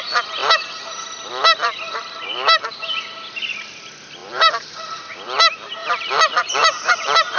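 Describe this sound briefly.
A flock of geese honking in flight.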